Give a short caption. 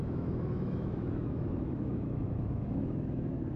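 Small motor scooter engine running steadily under riding wind and road noise.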